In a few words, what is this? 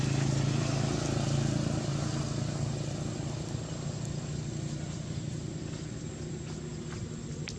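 engine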